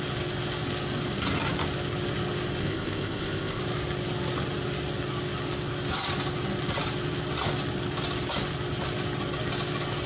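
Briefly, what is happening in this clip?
Steady low hum.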